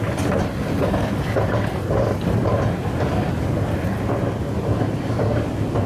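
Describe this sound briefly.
Steady low rumble of an underground MRT station, heard while riding an escalator up.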